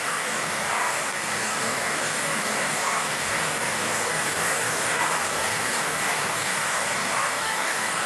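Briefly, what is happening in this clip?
Model freight train running along the layout's track.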